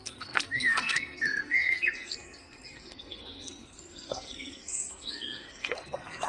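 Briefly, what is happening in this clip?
Small birds singing in short chirps and twittering phrases.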